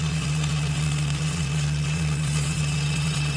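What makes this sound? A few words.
arc welder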